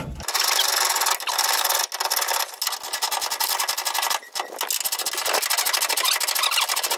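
Socket ratchet clicking in fast runs, with short pauses between strokes, as the nut on a new leaf-spring shackle bolt is tightened.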